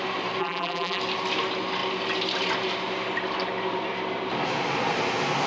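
Kitchen tap running into a stainless steel sink, the water splashing as a piece of raw meat is rinsed under it, with a plastic bag crinkling. The sound changes about four and a half seconds in.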